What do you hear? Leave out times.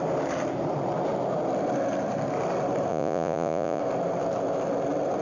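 Skateboard on new Synopsis bearings rolling down the smooth concrete of a parking garage: a steady, unbroken wheel rumble.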